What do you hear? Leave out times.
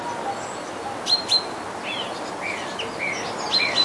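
Small birds chirping and singing: short, high chirps repeated throughout.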